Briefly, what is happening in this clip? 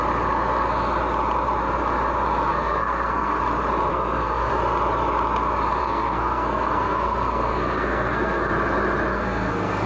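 13-horsepower engine-driven high-pressure sewer jetter running steadily, its engine and pump drone under a broad rushing hiss of water-jetting through a drain line.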